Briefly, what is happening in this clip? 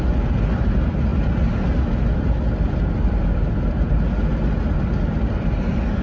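Steady low rumble of a car driving, its engine and tyres on the road heard from inside the cabin.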